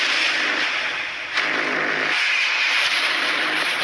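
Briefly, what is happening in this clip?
Loud dramatic title-intro soundtrack.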